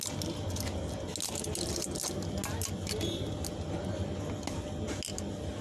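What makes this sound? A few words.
plastic container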